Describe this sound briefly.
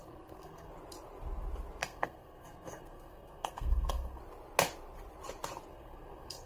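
Scattered light clicks and taps of a metal keyboard bracket and a small screwdriver being handled inside an opened handheld PC.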